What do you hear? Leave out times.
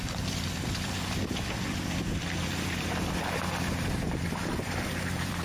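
Lexus LX470's 4.7-litre V8 running at low revs as the SUV crawls through a rocky ditch, growing a little louder as it comes close. Wind buffets the microphone.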